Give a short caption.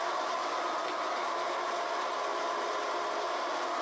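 Sound insulation plate punching machine running steadily: a loud, continuous mechanical din with a steady hum, as its rollers feed the perforated plate.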